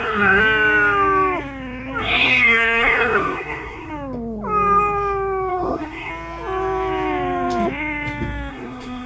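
Domestic cat yowling (caterwauling) in a face-off with another cat, a territorial threat before a fight. There are about four long, wavering calls, each sliding down in pitch at its end.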